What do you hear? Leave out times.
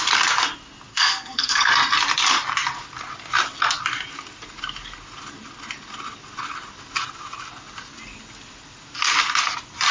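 Paper packaging of baking powder being handled and torn open, crinkling and rustling in several bursts.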